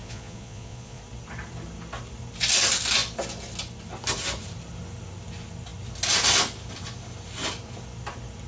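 Two short rustling, scraping noises about three and a half seconds apart, with a few fainter rustles between and after, from hands fitting a tissue and the head harness of a cervical traction unit around a person's head. A steady low hum runs underneath.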